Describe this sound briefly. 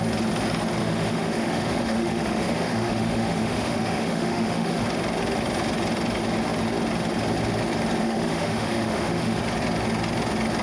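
Rescue helicopter hovering close overhead: a loud, steady drone of rotor and turbine engine.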